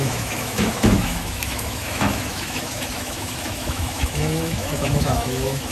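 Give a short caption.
Water trickling steadily into a crayfish pond.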